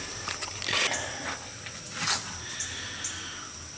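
A quiet background with a few faint rustles and soft clicks, the clearest a single click a little after two seconds in.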